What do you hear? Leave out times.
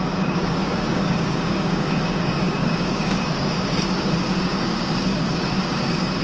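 Steady running noise inside the driving cab of a Class 43 HST power car on the move: an even drone and rumble, strongest in a low hum, that holds at one level throughout.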